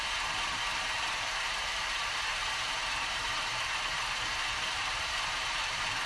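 Electric LEGO Technic crane motor in the boom running steadily, winding the winch and raising the hook with a gear whir. It stops just before the end.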